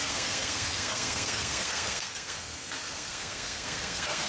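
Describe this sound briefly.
Heavy rain mixed with hail pelting wet paving tiles: a dense, steady hiss full of small sharp ticks from hailstones striking the ground.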